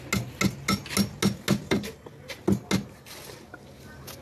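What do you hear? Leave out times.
Steel hammer nailing a wooden beam onto plank formwork.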